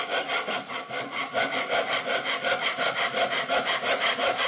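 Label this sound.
handsaw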